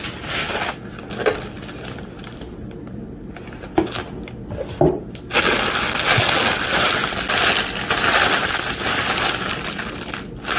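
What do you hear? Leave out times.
Cardboard box being unpacked: crumpled kraft packing paper rustling and crinkling in irregular handfuls, with a few sharp knocks of cardboard flaps.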